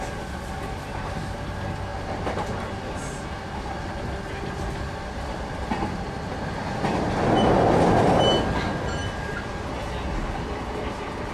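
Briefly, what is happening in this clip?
Interior running noise of a JR Yokohama Line electric commuter train under way between stations: a steady rumble of wheels on rail.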